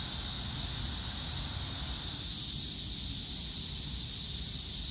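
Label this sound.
fountain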